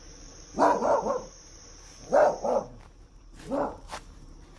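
A dog barking, about six barks in short groups of one or two, over a steady high insect trill that stops partway through.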